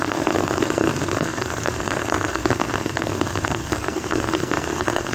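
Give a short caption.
Rain pattering steadily: a dense, even crackle of many small drops with no change through the whole stretch.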